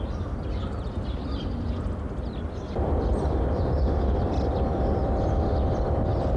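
Outdoor ambience of small birds chirping over a low rumble. About three seconds in, a steady hum of several held tones joins and the overall level rises.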